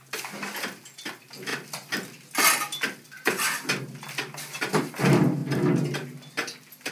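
Hand pick striking the soft rock of a cave wall, rapid repeated blows about two or three a second as the wall is chipped back. A low steady tone comes and goes underneath.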